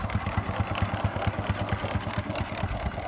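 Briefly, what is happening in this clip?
A 4-inch scale Burrell steam traction engine under way.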